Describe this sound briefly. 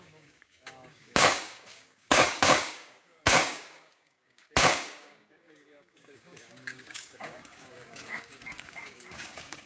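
CZ pistol shot in quick pairs during an IPSC stage: bunches of sharp reports with pauses between them as the shooter moves to new positions.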